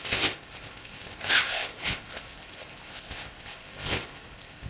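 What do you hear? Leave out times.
Clear plastic bag crinkling and rustling as a folded hockey jersey is worked out of it by hand, in several short bursts.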